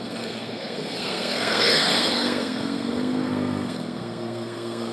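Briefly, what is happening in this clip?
A motor engine passing by.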